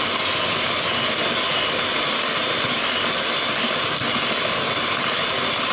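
Electric hand mixer running steadily, its beaters whipping powdered cream mix and milk in a stainless steel bowl, with a few faint ticks.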